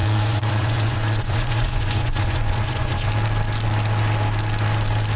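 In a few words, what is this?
fire truck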